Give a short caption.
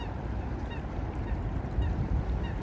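Wind buffeting the microphone in a steady low rumble.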